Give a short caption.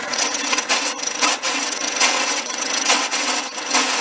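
John Deere STX30 riding mower's engine running steadily under a harsh grinding, rasping noise from its bad transmission as the mower is driven.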